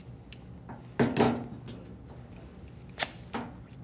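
Sharp clicks and light handling noise as a balloon catheter and its inflation device are worked by hand. The sharpest click comes a little after three seconds in, with another just after it.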